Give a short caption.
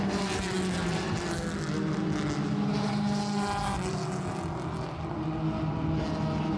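Engines of front-wheel-drive stock race cars running around a short oval, several engine notes layered together.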